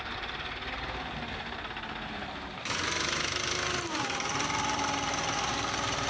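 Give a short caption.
Mahindra 275 DI tractor's diesel engine running as it pulls a trailer through deep mud.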